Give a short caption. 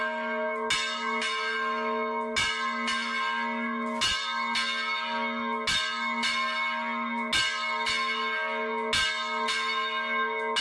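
Church bell swung full circle by hand.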